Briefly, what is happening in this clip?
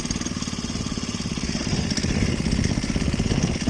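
Small four-stroke Honda GX35 outboard motor on a kayak running steadily under way.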